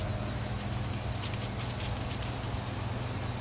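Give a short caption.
A steady, high-pitched outdoor insect chorus.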